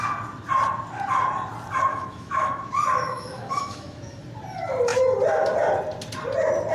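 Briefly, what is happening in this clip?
Dogs barking in a run of short, repeated yips and barks.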